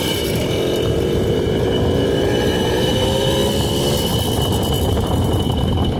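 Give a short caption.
Jawa moped's small two-stroke engine running under way, with its exhaust dented.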